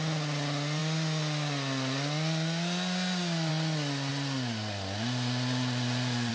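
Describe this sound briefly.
Stihl MS361 chainsaw with a 28-inch bar running at full throttle while it cuts deep into a large crotch log. Its engine pitch sags and recovers again and again as the chain is loaded down in the cut.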